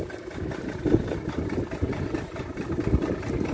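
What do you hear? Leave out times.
A fishing boat's engine idling with a steady hum, under an uneven low rumble.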